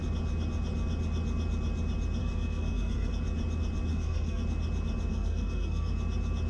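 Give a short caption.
Helicopter in flight: a steady deep rotor thrum with a thin high turbine whine that creeps slightly up in pitch.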